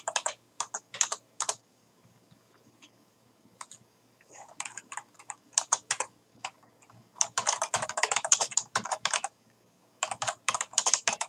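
Typing on a computer keyboard: runs of quick keystrokes with pauses of one to three seconds between them, the densest run about seven to nine seconds in.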